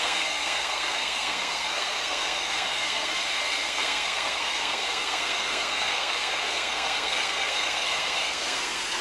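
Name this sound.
steam train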